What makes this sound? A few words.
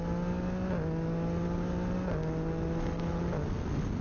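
motorcycle exhaust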